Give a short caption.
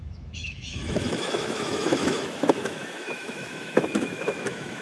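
Meepo Envy NLS 3 electric skateboard rolling fast over a concrete path: a steady roar from the wheels, with frequent clicks as they cross the pavement joints and a faint motor whine that rises and falls with speed.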